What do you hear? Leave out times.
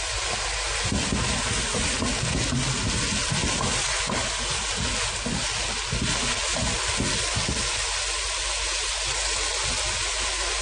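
Sliced red onions sizzling steadily in hot oil in a pan.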